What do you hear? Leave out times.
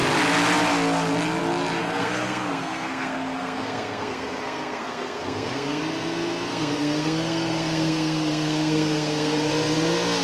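Super Stock drag car engine launching off the line at full throttle and accelerating down the quarter mile, its pitch climbing and dropping back at each gear shift.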